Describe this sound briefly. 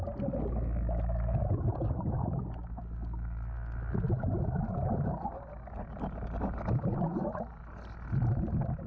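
Muffled underwater water noise picked up by a camera held beneath a boat hull.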